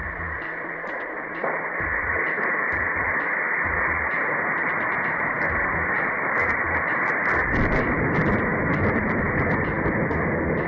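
Electrical arc at the top of a power pole, a steady harsh hiss with many sharp crackles, growing rougher and louder about seven and a half seconds in; a monkey in contact with the live line is shorting it.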